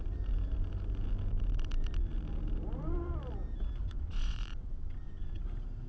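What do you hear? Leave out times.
Low rumble of a car's engine and tyres on packed snow, heard through a dashcam inside the cabin as the car drives slowly, with a few short knocks.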